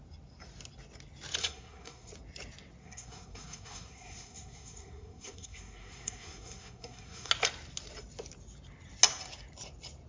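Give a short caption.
Plastic wiring-harness connectors being handled and pushed together: scattered sharp clicks and light rustling of wires as a Power Commander V connector is fitted to a fuel injector plug, over a faint low background hum.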